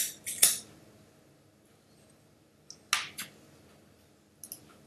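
Sharp clicks at a computer, in three short clusters of two or three clicks each, near the start, about three seconds in, and near the end.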